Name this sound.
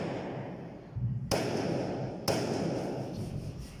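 hammer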